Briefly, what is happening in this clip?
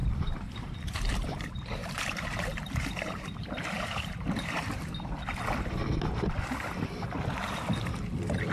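Plastic sit-on-top kayak being launched and boarded in shallow water: water splashing and sloshing around the hull, with irregular knocks and paddle movements.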